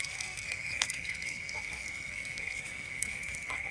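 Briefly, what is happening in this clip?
Otters chewing and crunching fish: scattered wet clicks and smacks.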